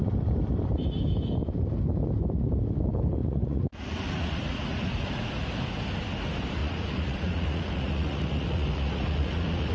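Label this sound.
sluice water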